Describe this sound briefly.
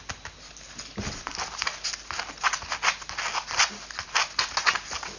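Coton de Tulear puppies going for a treat held out by hand.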